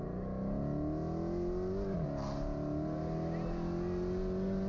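Supercharged V8 of a Dodge Hellcat tuned to about 1,000 horsepower, heard from inside the cabin under hard acceleration. The engine pitch climbs steadily, drops at an upshift about two seconds in, then climbs again.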